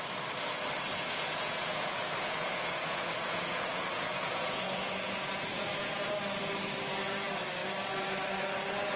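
Walkera QR Y100 mini hexacopter's six motors and propellers spinning up for an automatic one-key takeoff, a steady whir with faint tones that shift as it lifts off.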